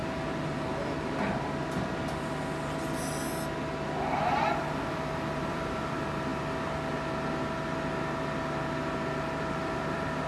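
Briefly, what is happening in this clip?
Mighty Viper VT-30GL CNC lathe running with its spindle and chuck turning: a steady whine of several tones.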